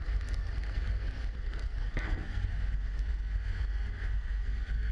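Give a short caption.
Snowmobile engine running steadily while being ridden, with wind buffeting the microphone.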